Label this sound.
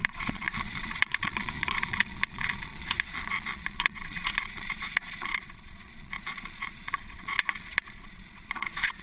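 wind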